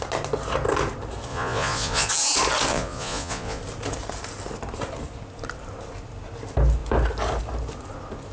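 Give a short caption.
A small pocket knife slitting the seals of a cardboard product box, and the box being turned and handled.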